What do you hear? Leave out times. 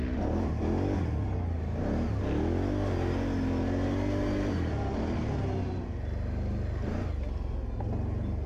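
Can-Am ATV engine running hard, revving up and falling back over and over as it is ridden through a twisting dirt trail, over a heavy constant low rumble.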